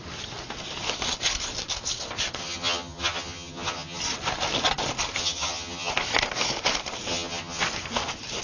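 Scissors cutting through a sheet of lightweight foundation paper: many quick snips in a row, with the paper rustling as the excess is roughly trimmed away.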